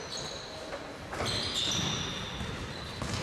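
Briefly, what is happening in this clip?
Futsal players' sneakers squeaking repeatedly on a wooden sports-hall floor.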